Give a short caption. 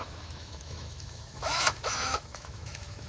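Battery-powered DeWalt pruning shears cutting desert willow branches.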